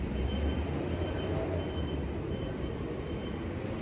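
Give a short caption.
Street ambience of motor traffic.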